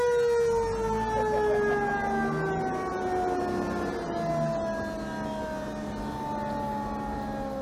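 Fire engine's mechanical siren winding up quickly to a loud wail, then slowly winding down, its pitch falling steadily, over the low, steady running of the truck's engine.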